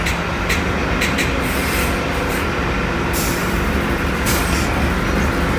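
A bus's engine idling with a steady low rumble, broken by several short hisses in the first second and a half and two longer hisses after about three and four and a half seconds.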